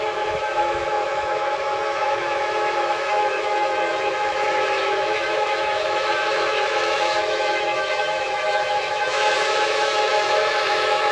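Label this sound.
steam whistle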